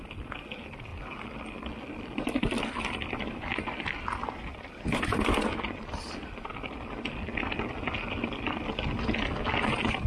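Mountain bike rolling down rocky singletrack: tyres crunching over loose stones, with quick clicks and rattles of the bike, and a louder clatter about five seconds in.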